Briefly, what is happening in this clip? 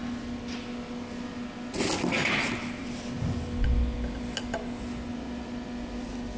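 Electric air compressor running with a steady hum while it builds pressure.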